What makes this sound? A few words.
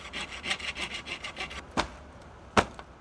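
hand saw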